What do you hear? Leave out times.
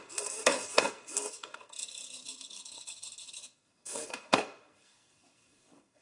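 Homemade wooden useless machine run by small hobby servos, cycling several times: the toggle switch clicks, a servo whirs as the arm pushes up through the lid and flips the switch back, and the wooden lid clacks shut.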